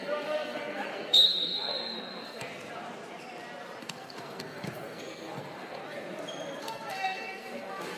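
Voices calling out across a gym during a wrestling bout, with a short, shrill whistle about a second in, the loudest sound, and a few scattered thuds.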